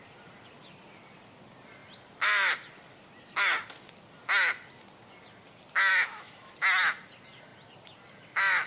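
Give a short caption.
Adult rook cawing.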